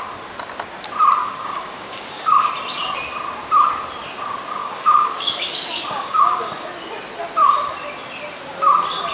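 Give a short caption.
Wild birds calling over a steady faint hiss.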